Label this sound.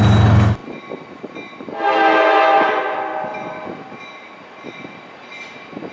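train horn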